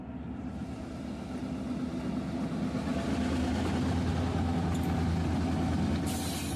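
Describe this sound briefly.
Wisconsin & Southern diesel-electric freight locomotive passing at close range.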